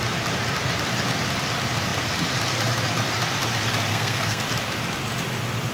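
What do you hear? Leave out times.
Model railway trains running on the layout's track.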